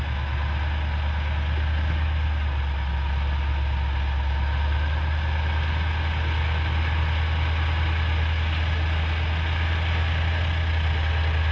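Large diesel engine of a heavy off-road vehicle running steadily, a deep, even hum with no revving.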